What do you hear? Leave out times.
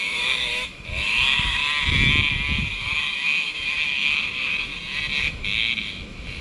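Dirt bike engine running hard at high revs.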